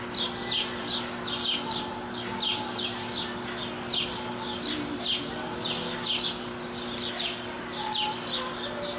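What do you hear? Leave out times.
Ducklings peeping.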